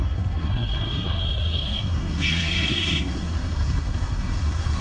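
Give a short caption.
Auto-rickshaw engine running with a steady low rumble in street traffic while vehicle horns honk.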